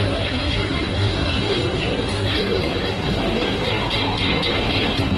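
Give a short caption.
Freight train of flatcars rolling slowly past: a steady rumble and clatter of wheels on the rails, with the level-crossing bell ringing over it in an even, repeating pattern.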